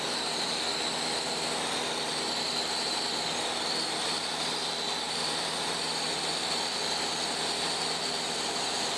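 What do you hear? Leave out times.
Cessna 150's four-cylinder Continental O-200 engine and propeller droning steadily in flight, heard from inside the cabin with a constant rush of wind.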